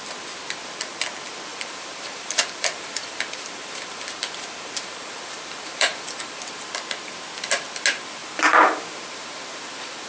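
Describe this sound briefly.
Small metal bolts and nuts clicking and a robot-car chassis plate and yellow gear motor knocking together as they are fitted by hand: scattered light ticks.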